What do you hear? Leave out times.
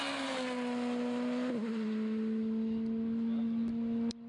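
Rally cars at full throttle on a gravel stage. A more distant engine is heard first. After a brief cut, a car approaches and passes close, its engine held at high revs.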